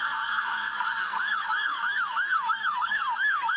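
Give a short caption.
Siren of a London Fire Brigade Mercedes Econic aerial ladder truck on yelp, sweeping rapidly up and down.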